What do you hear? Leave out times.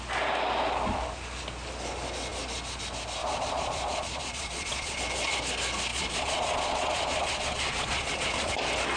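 Red stretch wrap being pulled off and wound tightly around a freshly epoxied knife handle to clamp the glue-up.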